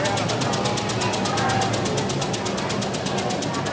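Split-flap departures board clattering as its flaps turn over to new times and destinations: a rapid, even ticking of about ten clicks a second.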